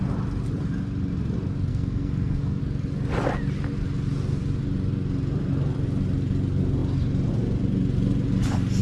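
A steady low engine drone, like a motor running nearby, under outdoor background noise. There is a short sharper sound about three seconds in, and the audio cuts out briefly near the end.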